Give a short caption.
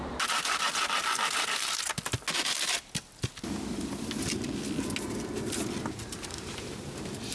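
Hand tools working wood: a short burst of rapid scraping strokes.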